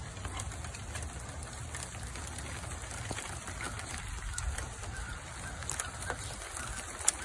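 Outdoor ambience on a wet, stormy day: a low steady rumble with scattered light ticks and drips, and faint honking bird calls around the middle.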